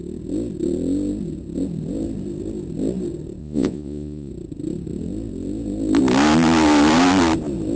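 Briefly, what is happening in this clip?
Dirt bike engine revving up and down over and over as the throttle opens and closes on a trail ride.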